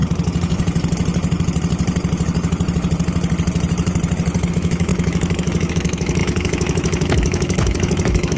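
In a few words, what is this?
boat engine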